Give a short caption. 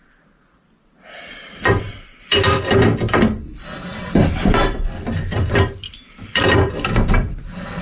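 Galvanized well pipe and a sand point being worked together by hand with pipe wrenches: irregular metallic clicks, knocks and ratcheting handling noises.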